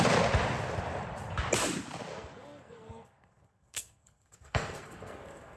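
Shotgun shots at a clay shooting ground: one right at the start and another under two seconds later, each trailing off into echo. Near four seconds comes a short sharp crack, then another shot just before five seconds.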